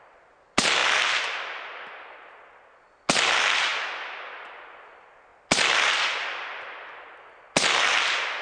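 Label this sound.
gunshot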